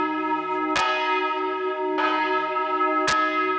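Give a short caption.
The large 1922 De Poli bronze church bell, tuned to E-flat, swinging in full in the Friulian style.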